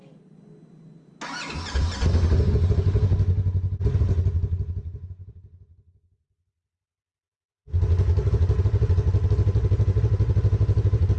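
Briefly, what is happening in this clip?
Polaris RZR XP1000's parallel-twin engine running through its stock exhaust.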